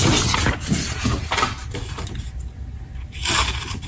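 Handling noise at a workbench. A short knock sounds just after the start, then faint scattered rustles, and a sheet of paper rustles near the end as it is picked up and handled.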